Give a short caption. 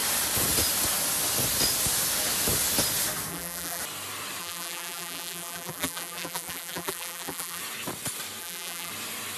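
Laser cutting machine cutting sheet steel.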